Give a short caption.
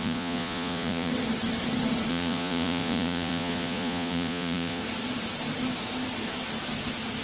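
Rows of high-speed spandex yarn covering machines running together: a steady air-jet hiss over a low machine hum.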